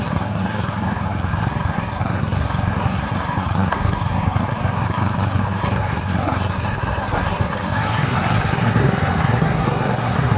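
Motorcycle engine running steadily while it is being ridden, with road and wind noise.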